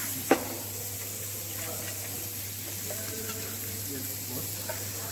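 Calamari and meat sizzling on a steel teppanyaki griddle, a steady hiss over a low hum. A single sharp knock about half a second in.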